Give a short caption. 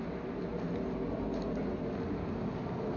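A motor vehicle passes.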